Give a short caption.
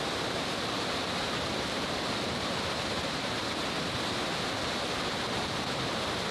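A steady outdoor rushing noise.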